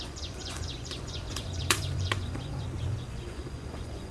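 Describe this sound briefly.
Cooking handling sounds.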